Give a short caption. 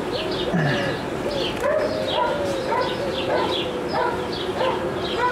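Honeybees buzzing in a steady hum over an open hive, with single bees passing close.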